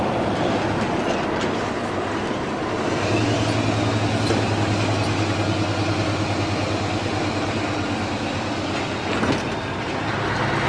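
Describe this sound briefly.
Scania R500 V8 truck engine running under way, heard from inside the cab as a steady low drone mixed with road noise.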